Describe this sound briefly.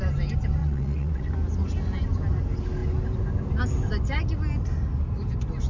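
Car interior noise while driving: a steady low rumble of engine and road.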